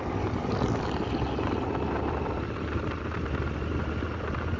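A moving vehicle's engine and road noise: a steady low engine note under an even rushing noise.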